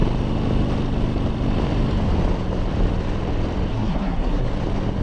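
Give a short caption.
2009 Harley-Davidson Sportster 1200 Low's air-cooled V-twin engine running steadily while the bike is ridden along a street.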